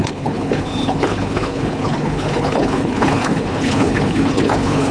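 Pull-start outboard motor running steadily at trolling speed, with frequent short knocks over it and a brief high beep about a second in.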